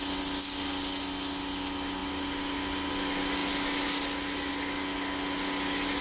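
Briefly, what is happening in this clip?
Ryobi 1900 PSI electric pressure washer running with a steady motor whine and the hiss of a foam cannon spraying soap.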